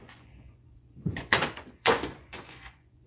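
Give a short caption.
Interior panel door being handled and pushed open.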